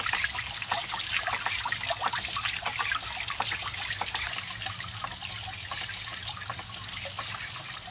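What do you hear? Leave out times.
Water trickling and splashing steadily as it pours from a pipe onto a small wooden water wheel and drops into a shallow pool.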